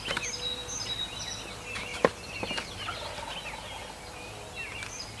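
Wild turkey gobbling, among other birds' short chirps and thin, high whistled notes. A few sharp clicks stand out, the loudest about two seconds in.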